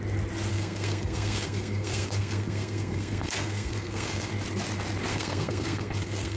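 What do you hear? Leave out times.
Gold metallic foil gift wrap crinkling and tearing as a small child pulls it off a present.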